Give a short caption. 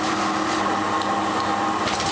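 Steady hum of running factory machinery holding several fixed tones.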